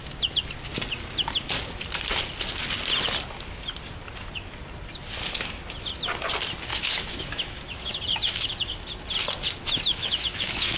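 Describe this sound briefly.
Two-week-old chicks peeping continuously, many short high cheeps overlapping, with a few scattered taps among them.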